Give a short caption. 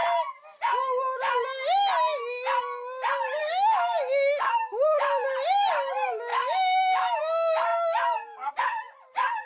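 Several small dogs howling along with a woman's yodel, the voices leaping up and down in pitch in a quick repeating figure.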